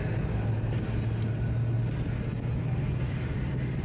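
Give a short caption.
Open-top Blackpool Boat tram running on street track, heard from on board: a steady low rumble of motors and wheels over a noisy haze.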